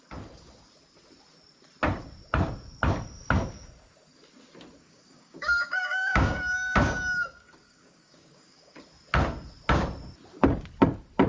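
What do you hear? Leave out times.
Wooden boards knocking and clattering as they are handled and fitted.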